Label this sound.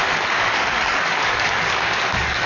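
applause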